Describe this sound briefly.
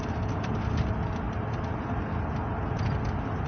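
Steady rumble of tyre and engine noise inside a moving car's cabin.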